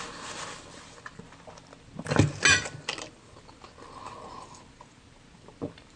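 Close-up eating and handling sounds: soft rustling of a paper napkin while chewing, then a few sharp knocks about two and a half seconds in, the loudest sounds, and a single click near the end as a glass of tea is raised to drink.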